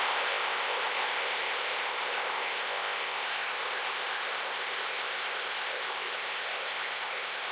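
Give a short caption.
Steady rushing of running water, an even, unbroken sound with no distinct events.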